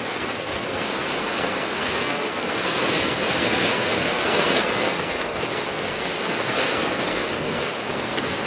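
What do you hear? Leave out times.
Wind buffeting the microphone of a bike-mounted camera on a fast road-bicycle descent.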